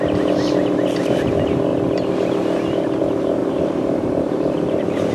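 Federal Signal 3T22 three-tone electromechanical siren sounding a steady Alert signal, a chord of several tones held at constant pitch.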